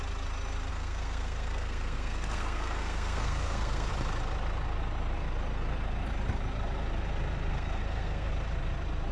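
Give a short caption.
An engine idling steadily, a constant low rumble with a fixed hum.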